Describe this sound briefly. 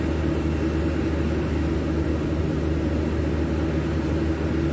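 Steady, loud drone of running machinery on an aircraft ramp, with a constant low hum and a faint high whine that does not change.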